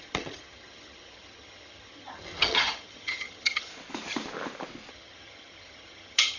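Light clinks, taps and knocks of small objects being handled and set down on a tabletop, in scattered groups with short pauses between.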